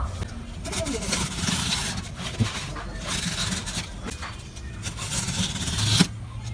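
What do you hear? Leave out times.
Hands working corrugated cardboard and masking tape on a cutting mat: a pencil scraping across the board, tape being pressed down, and the cardboard being folded. Scattered sharp taps and clicks run throughout.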